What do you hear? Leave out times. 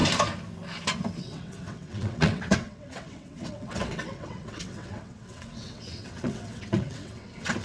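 Indistinct voices talking throughout, with scattered sharp knocks and clatter as equipment cases are handled.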